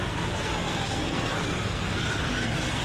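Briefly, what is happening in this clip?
Emergency vehicle siren on a slow wail.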